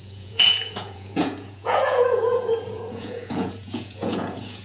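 A dog whining in the background, one held pitched cry lasting about a second. Under it are sharp clinks and scrapes of cooking in a metal kadai where mustard seeds, urad dal and cumin are frying in oil, the loudest a ringing clink early on.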